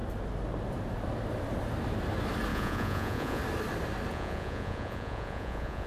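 Street traffic with one vehicle passing close by: its noise swells to a peak about three seconds in and then fades, over a steady low rumble.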